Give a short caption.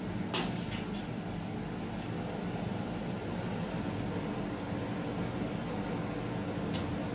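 Electric charcoal-grill blower fan running steadily with a constant hum, forcing air into the burning charcoal to fan it into flame. A few scattered sharp pops from the coals.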